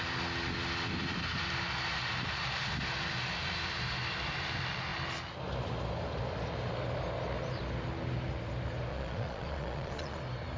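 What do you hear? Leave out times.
Bombardier Dash 8 Q400's two PW150A turboprops and six-bladed propellers droning as the airliner rolls down the runway on departure.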